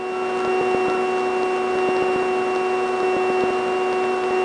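Steady cabin drone of a Piper Aztec flying on its right engine alone, with the left engine shut down and its propeller feathered: an even hum carrying a few steady tones, which swells slightly over the first second and then holds.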